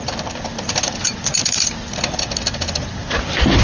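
Light metallic clicks and clinks of a bolt, washers and steel alternator bracket being handled as the bolt is fitted by hand, with a quick run of ticks between one and two seconds in.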